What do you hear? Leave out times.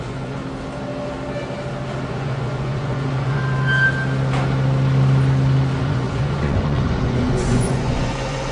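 Cummins ISL9 diesel engine of a Peterbilt 320 side-load garbage truck running with a steady drone.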